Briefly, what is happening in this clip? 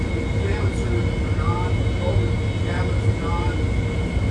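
A man in the audience asking a question off-microphone, faint and distant, over a steady low rumble and hum.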